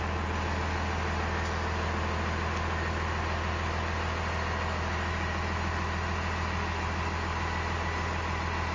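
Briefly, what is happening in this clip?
Cummins diesel engine swapped into a Chevy pickup, heard through its 5-inch exhaust.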